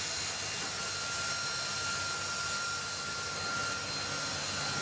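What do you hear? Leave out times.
Biesse Rover 23 CNC woodworking machining center running: a loud, steady rush with a few high whining tones held at constant pitch and a low hum beneath.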